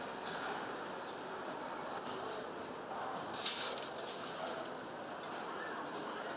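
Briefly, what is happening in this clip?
Assembly-line machinery in an engine plant.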